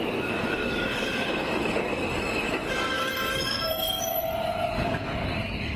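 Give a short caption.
R160A subway train pulling into an underground station: a loud, steady rumble of wheels on rail.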